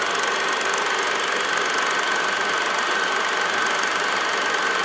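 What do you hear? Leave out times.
Film projector running: a steady, fast mechanical clatter with a faint high whine. It fades in just before and stops shortly after the title card.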